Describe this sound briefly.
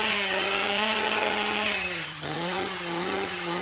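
Echo (Kioritz) 23 cc two-stroke brush cutter engine running at high revs on a test run.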